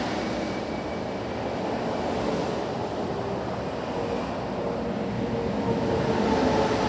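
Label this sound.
road traffic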